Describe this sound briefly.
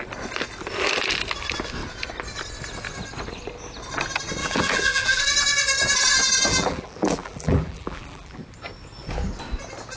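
Goats bleating.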